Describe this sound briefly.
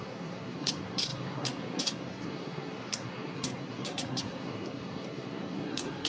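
Coins clinking as they are picked up and counted on a wooden table: a run of small, irregularly spaced metallic clicks, some singly and some in quick pairs or triplets.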